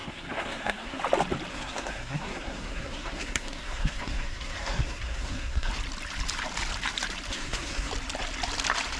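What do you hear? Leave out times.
Small hillside stream trickling and splashing over stones, a steady, fluttering water sound with a low rumble underneath.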